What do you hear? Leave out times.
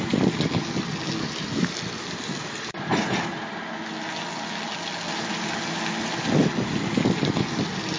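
Foden 8×6 truck's turbodiesel engine running under load with a steady whine while the hook-loader arm lifts an armoured vehicle onto the bed.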